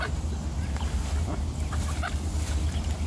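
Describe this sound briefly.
Mallard ducks calling in short, scattered calls over a steady low rumble.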